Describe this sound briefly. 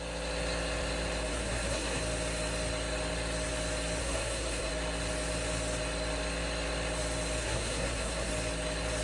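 Airbrush spraying paint, its air hiss coming and going over the steady hum of a small motor.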